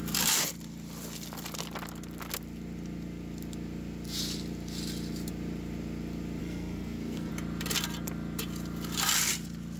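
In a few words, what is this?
shovel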